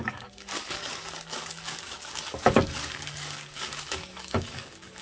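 Clear plastic packing bag crinkling and rustling as a figure part is worked out of it, with a few sharper crackles, the loudest a little past the middle.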